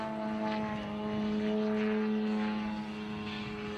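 Large radio-controlled aerobatic plane's engine and propeller running in flight, a steady engine note whose upper tones drift slightly in pitch as it manoeuvres. It gets a little louder about one and a half seconds in, then eases off.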